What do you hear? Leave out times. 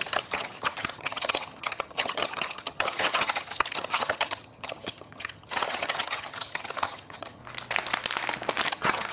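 Plastic zip-lock pouch crinkling and rustling as it is handled and opened and a coiled micro USB cable is taken out.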